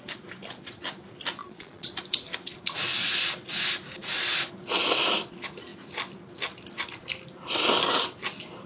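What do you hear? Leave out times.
Close-up eating sounds: wet chewing and small clicks of chopsticks and spoon.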